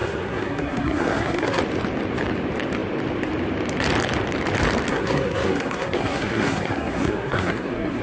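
Plastic bubble wrap and a zip-lock bag rustling and crinkling as jewellery is unwrapped by hand, with scattered crackles that are densest about three and a half seconds in, over a steady background hiss.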